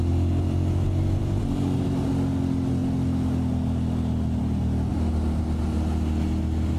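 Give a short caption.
2001 Ducati Monster M600's air-cooled L-twin engine running under way, its pitch climbing with the throttle and dropping sharply several times at gear changes and roll-offs.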